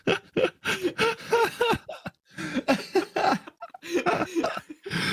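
A person's voice making a rapid run of short, cough-like non-speech vocal noises, loud and without words.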